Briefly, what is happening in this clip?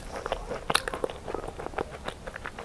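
A person chewing and biting food close to the microphone, with irregular crunches and mouth clicks.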